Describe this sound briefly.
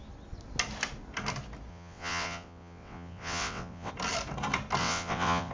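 Ratchet wrench clicking in irregular runs with short pauses as it winds the threaded rods of a coil-spring compressor down on a front suspension spring.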